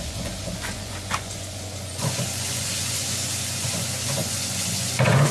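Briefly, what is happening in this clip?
Minced meat sizzling in a frying pan on a gas stove while it is broken up and stirred with a spatula, with a few small clicks of the spatula against the pan.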